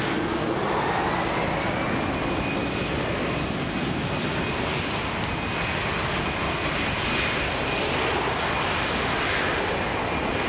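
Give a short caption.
Airbus A320-214's CFM56 turbofan jet engines.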